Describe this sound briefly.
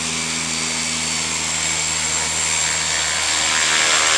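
Air Tractor 502 crop duster's turboprop engine and propeller running as the aircraft taxis close by: a steady high turbine whine over rushing air.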